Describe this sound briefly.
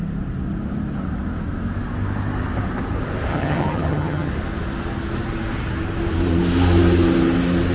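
Low rumble of a motor vehicle engine with road traffic.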